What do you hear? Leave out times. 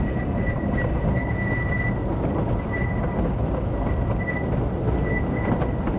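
Philadelphia Toboggan Coasters wooden roller coaster train rolling out along the track with a steady wheel rumble and a thin squeal that comes and goes in the first part.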